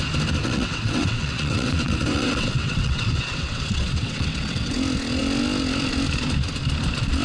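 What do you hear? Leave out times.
2014 KTM 250 XC-W two-stroke dirt bike engine being ridden hard, revving up and easing off again several times as the rider works the throttle over a rough trail. Short knocks and rattles from the bike over bumps run through it.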